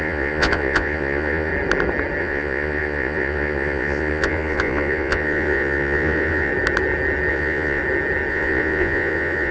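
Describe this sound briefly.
Steady wind and road noise on a bicycle-mounted camera while riding, with a constant high-pitched buzz and a handful of sharp ticks scattered through.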